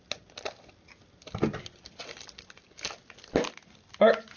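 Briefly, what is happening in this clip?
Scissors cutting into a tape-wrapped mail package, the tape and plastic wrapping crinkling and tearing in scattered faint crackles and clicks.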